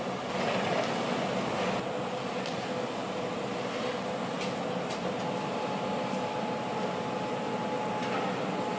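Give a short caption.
Hitachi Sumitomo crawler earth drill rig running as its kelly bar hoists the soil-filled drilling bucket up out of the bore.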